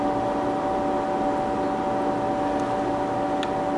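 Steady electrical hum of several even tones over a light hiss, with one faint tick about three and a half seconds in.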